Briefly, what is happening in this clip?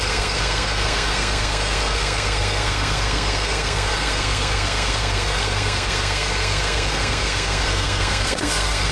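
Three-phase Goodman air-conditioner condensing unit running steadily, its compressor and condenser fan giving a constant low hum, now running as it should after a faulty contactor was replaced. Sharp clicks, mostly in pairs, come now and then over the hum.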